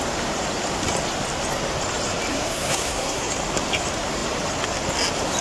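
Footsteps giving a few soft knocks on the loose log planks of a rope-and-wire suspension footbridge, over a faint, steady rush of river water.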